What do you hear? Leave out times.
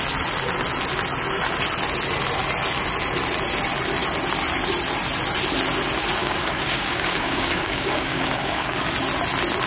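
Steady rain falling, an even hiss of drops with a few louder single drops landing close by now and then.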